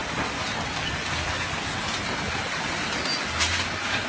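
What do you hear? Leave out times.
Tracked bulldozer's diesel engine running under load and its tracks clanking as it drives over a row of dirt bikes and ATVs. There are a few sharp cracks of bike frames and plastic being crushed.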